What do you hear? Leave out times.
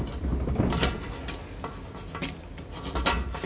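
Handling noise, a low rumble with light metallic clicks and clinks, in two spells.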